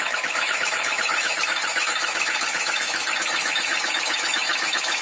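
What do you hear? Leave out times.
PM Research No. 3 flame-licker (vacuum) model engine running steadily at speed and belt-driving a model four-stamp gold battery stamper: a rapid, even mechanical clatter of the engine's valve gear and the stamps lifting and dropping.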